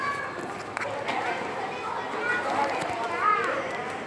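Indistinct chatter of several people's voices in a busy public space, with one voice rising louder near the end.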